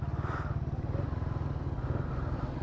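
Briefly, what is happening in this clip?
A motor engine running steadily, with a dense low, fast-pulsing drone that does not let up.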